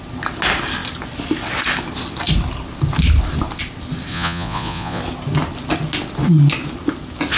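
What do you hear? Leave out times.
Close-up chewing of sliced jokbal (braised pork trotter) topped with kimchi: many sharp, wet mouth clicks.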